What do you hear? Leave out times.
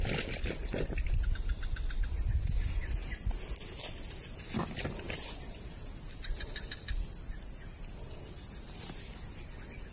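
Insects calling in a steady, unbroken high-pitched drone.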